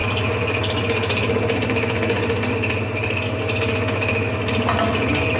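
Automatic honey uncapping machine running: a steady motor hum with a few faint clicks.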